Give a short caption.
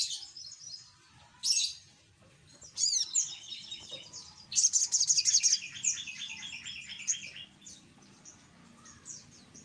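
Sunbird (sogok ontong) singing: rapid high-pitched chirps and twittering trills in repeated short bursts.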